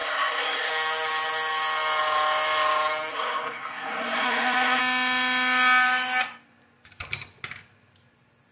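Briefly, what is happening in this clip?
Dremel rotary tool grinding away material from a small buggy part to clear the tie rod. It runs with a steady high whine.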